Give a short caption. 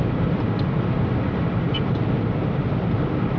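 Steady road and engine noise heard from inside a car cruising on a motorway, a low, even rumble of tyres on asphalt.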